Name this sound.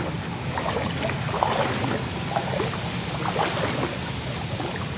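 wading water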